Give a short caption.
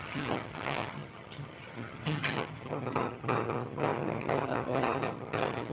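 Several men's voices talking over one another in a crowded vehicle, mixed with knocks and bumps of handling.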